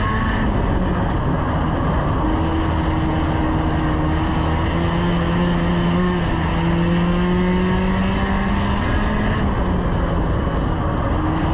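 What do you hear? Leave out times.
A 1-litre stock car's engine running hard while racing, heard from inside the stripped cockpit.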